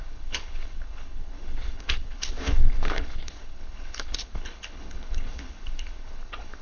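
Small clicks and taps of a Nokia 6290's plastic and metal parts being handled and pried apart during disassembly, with one dull thump about three seconds in.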